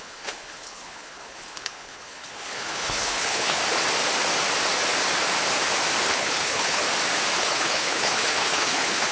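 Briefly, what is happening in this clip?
River water rushing through a rocky gorge.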